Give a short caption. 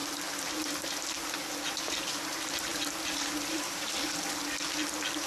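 Light scattered patter of falling wet snow and drips over a steady low hum.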